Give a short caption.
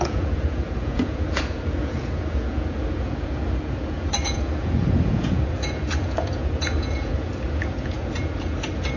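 Wire whisk beating eggs in a bowl.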